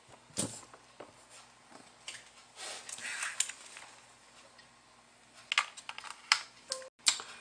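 Scattered light clicks, taps and rustles of hands handling a small plastic-and-circuit-board robot car kit, coming a few at a time with quiet gaps between.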